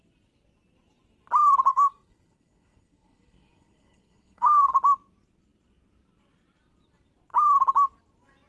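Local zebra dove (perkutut) singing: three cooing calls about three seconds apart, each a clear note breaking into a few quick pulses.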